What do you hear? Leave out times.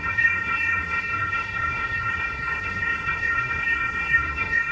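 Railroad crossing warning bell ringing on and on in rapid, even strokes, over a low rumble.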